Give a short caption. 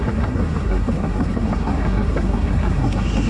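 RC Hitachi ZAXIS hydraulic excavator model driving on its tracks: a steady mechanical running sound with a low hum, one held tone and fast clicking throughout. It starts and stops abruptly.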